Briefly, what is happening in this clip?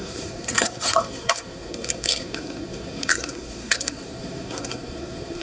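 Scattered sharp clinks and knocks of a metal skillet and utensils being handled on a wood-burning camp stove while eggs are put on to cook, some strikes ringing briefly. A faint steady hum runs underneath.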